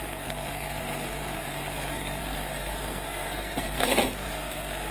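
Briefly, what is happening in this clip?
John Deere 770 compact tractor's three-cylinder diesel engine running steadily while plowing snow with its front loader. Three short knocks stand out.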